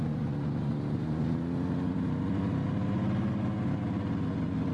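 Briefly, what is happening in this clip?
Aktiv Panther snowmobile engine running under way, close up from the handlebars.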